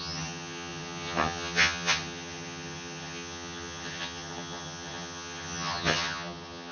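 3018 CNC's X-axis stepper motor driving the carriage along its lead screw in a 50 mm move at 500 mm per minute. Its whine rises in pitch as it speeds up, holds steady for about five seconds, then falls and stops as the carriage slows to a halt. A few light clicks come about one and a half seconds in.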